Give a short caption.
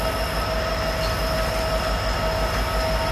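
Freight train shoving slowly: covered hopper cars roll by with a steady high wheel squeal over the low throb of the Union Pacific diesel locomotives pushing them.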